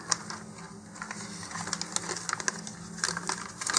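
Thin plastic parts bag crinkling while small motor-mount parts are shaken out of it, with light clicks and taps of the tube and rings knocking together; the rustling and clicking grow busier after the first second or so.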